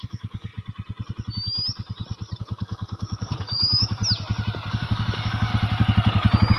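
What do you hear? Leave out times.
Royal Enfield Himalayan's 411 cc single-cylinder engine running at low revs.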